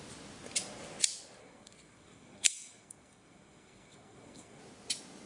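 Boker Plus Griploc folding knife being worked open and shut: about five sharp metallic clicks as the blade snaps into place, the loudest a little under halfway through.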